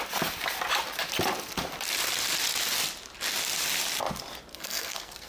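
A clear plastic packaging bag crinkling and rustling as it is handled and pulled off a boxed display piece, with styrofoam packing blocks rubbing and knocking.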